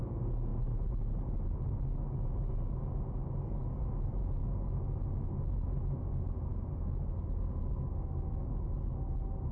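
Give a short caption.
Steady low rumble of engine and tyre noise inside a car's cabin while driving along a road.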